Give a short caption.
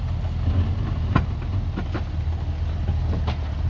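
Range Rover Sport's engine running steadily at low revs as the SUV crawls over loose rocks, with scattered crunches and knocks of stones under the tyres.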